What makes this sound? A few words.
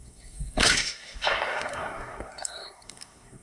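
rifle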